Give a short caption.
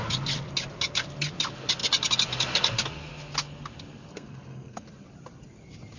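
Metal spatula scraping and tapping against an aluminium wok as onion, garlic and mushrooms sizzle in hot oil.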